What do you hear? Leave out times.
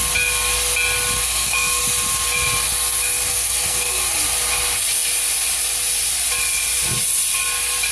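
Steam locomotive No. 17 starting off with its train: a loud, steady hiss of steam venting at the cylinders, under which slow exhaust chuffs gradually quicken.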